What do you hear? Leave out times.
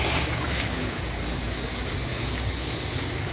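Water running and splashing over tiled paving as the sand and mud are washed off, a steady rush with a low rumble underneath.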